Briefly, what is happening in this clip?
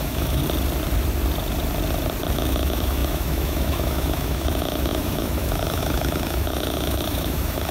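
A 4-month-old British Longhair kitten purring softly and steadily while being stroked, a low rumble that swells and eases with each breath.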